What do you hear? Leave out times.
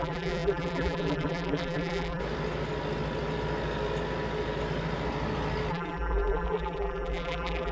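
IMT 577 DV tractor's diesel engine running steadily under heavy load as it pulls a three-shank subsoiler deep through the soil, heard from inside the cab.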